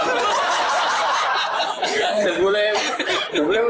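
A man talking, with chuckling mixed in.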